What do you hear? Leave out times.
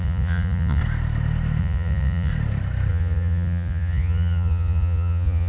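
Kawasaki Z750 motorcycle engine running under way, with a heavy wind rumble on the microphone.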